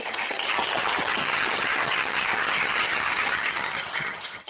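Audience applauding, building over the first second or two and dying away near the end.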